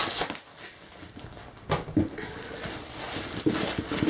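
Clear plastic wrap crinkling and rustling as it is peeled and pulled off a cardboard box, with a sharper crackle about halfway through.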